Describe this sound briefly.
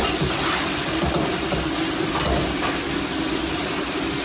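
A spatula knocking and scraping in a frying pan of minced meat, in a string of light irregular knocks.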